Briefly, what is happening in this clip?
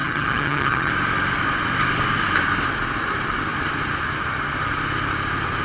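Motorcycle at cruising speed: steady wind and road noise over the Harley-Davidson SuperLow's V-twin engine running evenly.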